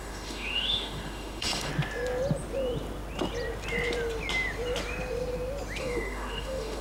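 Birds chirping, with a few sharp knocks of walling stone being struck and set in a dry stone wall; the loudest knock comes just under one and a half seconds in.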